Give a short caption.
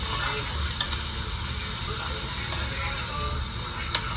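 Marinated beef sizzling steadily on a Korean barbecue tabletop grill, with a few sharp clicks of metal tongs against the grill grate as the meat is turned.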